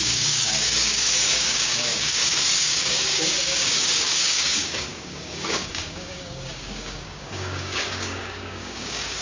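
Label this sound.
plastic sheet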